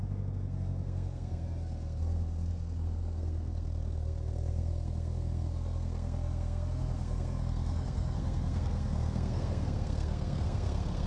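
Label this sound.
tractor engine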